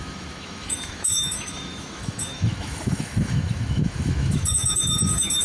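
Altar bells rung at the elevation of the host during the consecration: a short jingling ring about a second in, and a longer ring near the end. A low rumbling noise builds underneath in the second half.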